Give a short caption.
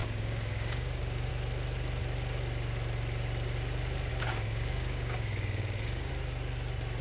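Kohler 27 hp Command Pro V-twin engine of a Boxer 427 mini skid steer running steadily while the hydraulic rotating grapple is worked over logs. The engine note wavers briefly a few times.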